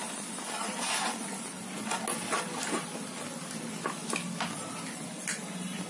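Scattered small clicks and taps of a screwdriver and a crimped wire terminal against the mixer grinder motor's terminal as the new power cord's lug is screwed down, with one sharper click nearly two and a half seconds in.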